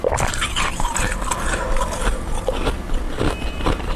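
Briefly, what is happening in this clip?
Close-miked chewing of frozen slush ice.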